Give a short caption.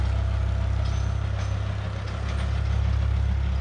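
HMT tractor's diesel engine running steadily as it pulls a tined cultivator and log leveller through the field, a continuous low drone.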